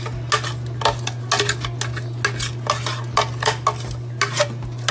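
Quick, irregular clinks and knocks of a utensil and blender jar against a stainless steel pot as thick blended jerk marinade is scraped and tapped out onto raw chicken.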